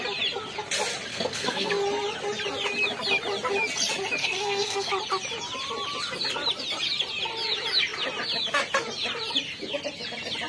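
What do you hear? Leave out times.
A flock of young chickens clucking and peeping continuously as they feed, many quick high peeps overlapping lower repeated clucks and calls.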